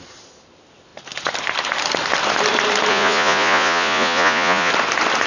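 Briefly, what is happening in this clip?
Audience applauding.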